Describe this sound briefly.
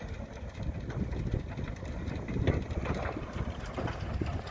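Narrow-gauge steam locomotive "Hamra" arriving with a passenger train and passing close by, its rumble growing steadily louder.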